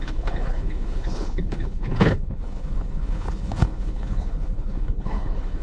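Delivery cargo van running with a steady low engine hum, with scattered rattles and knocks and a louder thump a little over one and a half seconds in.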